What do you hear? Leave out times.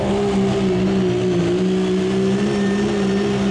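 Turbocharged diesel pulling truck of the 2.6 class running hard with turbo whistle.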